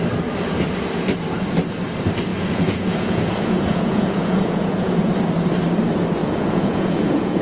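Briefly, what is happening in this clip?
Two Class 66 diesel locomotives passing.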